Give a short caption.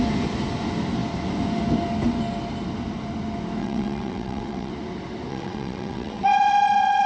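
WAG-9 electric locomotive running past on the rails.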